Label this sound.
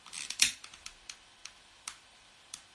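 candle jar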